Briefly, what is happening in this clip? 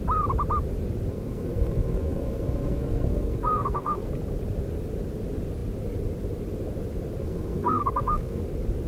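Zebra dove cooing.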